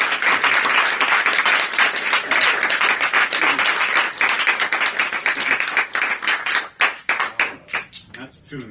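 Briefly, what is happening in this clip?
Small audience applauding.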